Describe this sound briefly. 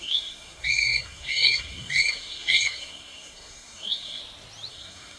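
Several songbirds singing and chirping together: short repeated chirps from more than one bird.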